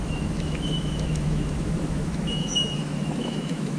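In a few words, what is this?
bird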